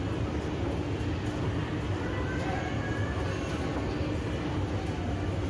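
Shopping-mall ambience: a steady low rumble with a faint murmur of distant voices.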